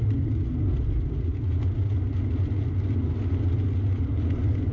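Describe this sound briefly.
Car driving on a wet highway in the rain, heard from inside the cabin.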